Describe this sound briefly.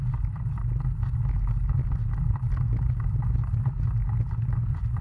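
Wind and road noise on a camera moving at riding speed: a steady, loud low rumble that never lets up.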